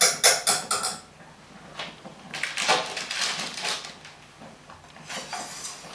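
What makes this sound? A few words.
saucepan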